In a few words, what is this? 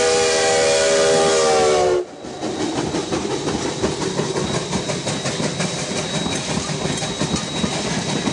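steam locomotive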